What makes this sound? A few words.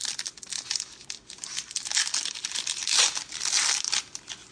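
foil wrapper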